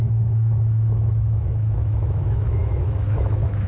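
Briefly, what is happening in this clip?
Royal Enfield motorcycle under way at steady speed.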